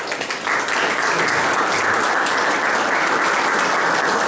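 Audience applauding at the close of a talk, beginning just after the final thanks and swelling to full, steady clapping about half a second in.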